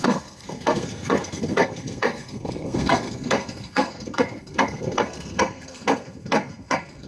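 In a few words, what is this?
travel lift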